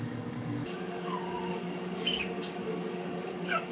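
Small plastic clicks from Lego pieces being twisted and snapped in the hands, a few sharp ones about a second and two seconds in, with a couple of short high squeaks, the louder one near the end, over a steady background hum.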